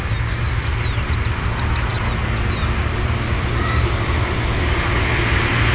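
A car approaching along a paved road, its tyre and engine noise growing gradually louder as it nears. A few short bird chirps come about one and a half seconds in.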